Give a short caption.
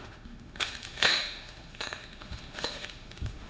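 Brake pad blister packaging being opened and handled.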